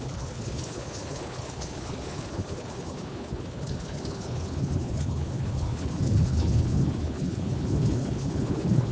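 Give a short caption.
Heavy rain pouring onto a flat, wet concrete rooftop, a steady dense hiss.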